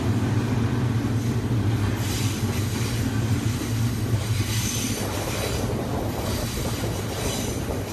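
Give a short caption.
Electric trains running into a station.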